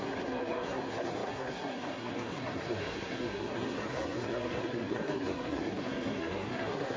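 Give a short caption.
Freight train cars (boxcars, tank cars and autoracks) rolling past close by: a loud, steady rumble and clatter of steel wheels on the rails.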